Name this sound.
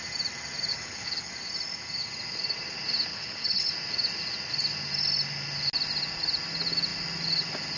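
insects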